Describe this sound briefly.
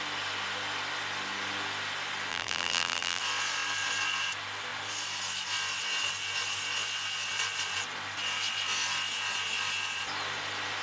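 Bench motor-driven drum sander running, with bamboo pieces pressed against the spinning abrasive sleeve: a steady motor hum under a grinding rasp.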